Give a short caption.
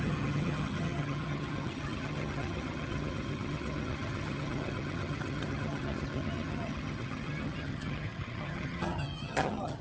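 Indistinct voices over a steady background noise.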